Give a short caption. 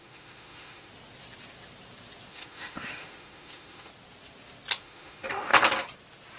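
Small scissors cutting a paper cut-out backed with thin cardboard.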